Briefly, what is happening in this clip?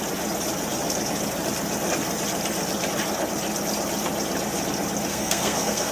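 Fishing boat's engine running at idle with a steady low hum, mixed with water lapping against the hull.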